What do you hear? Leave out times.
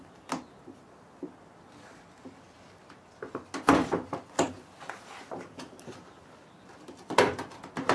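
Plastic waterproof barrier being pulled and peeled off the inner sheet metal of a van's sliding door, its black sealant separating. Scattered sharp clicks and knocks.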